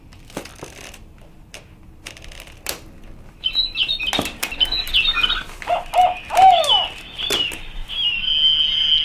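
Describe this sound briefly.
Many overlapping bird-like chirps and whistled calls.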